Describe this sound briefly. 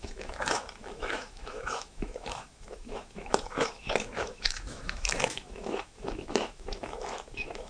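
Biting and chewing a crispy Hong Kong egg waffle.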